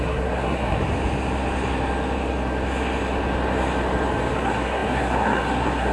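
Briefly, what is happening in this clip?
Heavy diesel truck engine pulling fully loaded up a steep grade, a steady drone that slowly grows louder.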